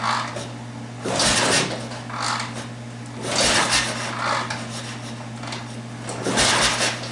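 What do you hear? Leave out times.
Triumph 750 parallel-twin engine being turned over repeatedly for a compression test, with the gauge fitted and the throttle wide open.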